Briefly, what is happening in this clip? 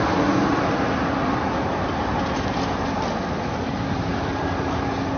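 Street traffic: a car passes by.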